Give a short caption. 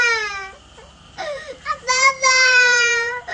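A young child's high voice in long, drawn-out wavering calls.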